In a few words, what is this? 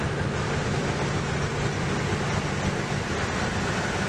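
tractor engine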